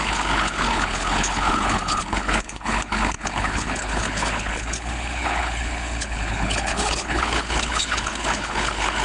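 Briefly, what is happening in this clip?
Small crawler bulldozer's engine running steadily under load.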